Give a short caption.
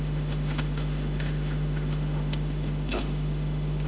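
Fork and spoon clinking and tapping on plates and a glass as someone eats, a dozen or so scattered sharp clinks over a steady low hum.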